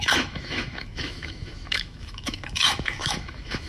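A person biting and chewing close to the microphone: a few sharp, irregular crunches with quieter mouth noise between.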